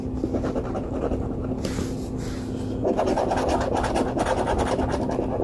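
Scratching the coating off a scratch-off lottery ticket in rapid short strokes. It is faint at first and becomes louder and denser from about two and a half seconds in.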